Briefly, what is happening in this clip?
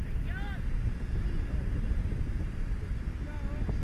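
Players shouting across a soccer pitch.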